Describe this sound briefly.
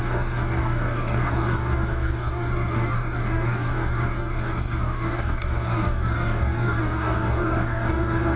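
Car driving along a wet road: steady engine and tyre noise, dominated by a constant low hum, with little change in speed.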